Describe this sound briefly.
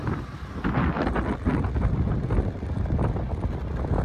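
Wind rushing over a phone microphone on a moving motorbike, with road and engine noise underneath.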